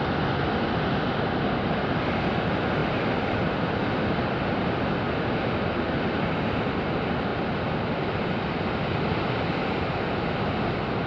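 Heavy Pacific surf breaking among offshore rocks, heard as a steady, even wash of noise with no single wave standing out. Tape over the microphone dulls the top end.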